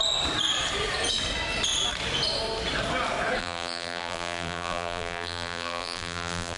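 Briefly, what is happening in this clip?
Sounds of a basketball game in a gym: the ball bouncing on the hardwood court, sneakers squeaking in short high chirps, and players and spectators calling out, all echoing in the large hall.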